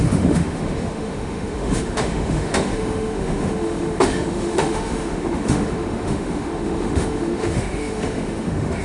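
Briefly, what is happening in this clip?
Passenger express train running on the track: irregular sharp clicks of the wheels over rail joints over a steady rumble.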